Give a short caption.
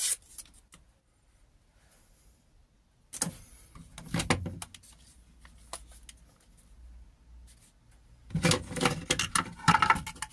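A thin steel blade scraped in short, separate strokes across a small white block, shaving off thin curls.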